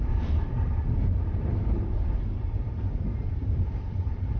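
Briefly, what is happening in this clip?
A passenger train rolling slowly into a station, heard from inside the coach: a steady low rumble of wheels on the track.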